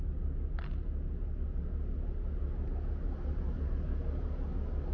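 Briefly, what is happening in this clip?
Steady, loud low rumble of wind buffeting the microphone on a ferry's open deck.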